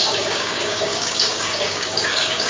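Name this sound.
fountain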